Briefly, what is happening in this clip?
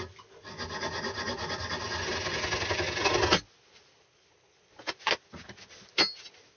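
Hand file rasping on an aluminium flat bar clamped in a bench vise: a few scattered strokes.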